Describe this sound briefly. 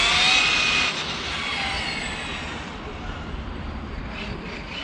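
Radio-controlled MCD XR5 car with a 20S brushless SSS 230KV electric motor driving laps. Its motor whine rises and falls over and over as it speeds up and brakes, with tyre noise on the asphalt.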